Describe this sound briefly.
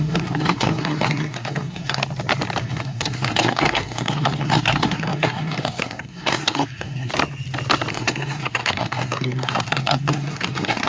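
Plastic toy dump truck loaded with oranges and pruning shears moving over grass and rough ground, giving a steady run of irregular clicks and rattles from its wheels and load.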